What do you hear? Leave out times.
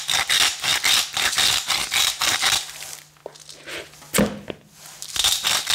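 Himalayan rock salt being ground onto a raw turkey leg, a fast run of crunching clicks from the salt grinder.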